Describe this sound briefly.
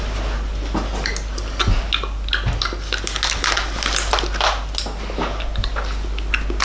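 Light clicks, taps and crinkles of cupcake decorations and plastic sweet packets being handled on a kitchen worktop, coming in quick irregular runs.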